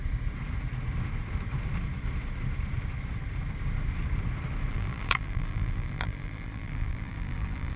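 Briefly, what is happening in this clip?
Honda CBR250R's single-cylinder engine cruising steadily, mixed with the rush of wind as the motorcycle rides along.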